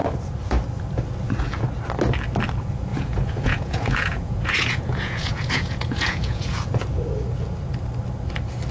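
Clear plastic compartment box of sequins being handled on a table: a handful of sharp plastic clicks and knocks in the first half, then softer rustling.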